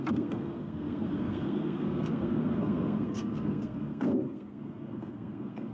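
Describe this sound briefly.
Steady low rumble of a car heard from inside its cabin.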